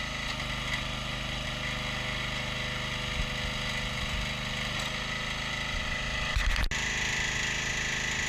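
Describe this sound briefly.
Single-cylinder Briggs & Stratton 6.5 hp petrol engine of a hydraulic log splitter running steadily.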